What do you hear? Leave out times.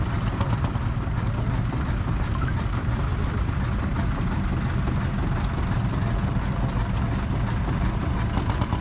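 Vintage tractor engines running steadily with a constant low drone.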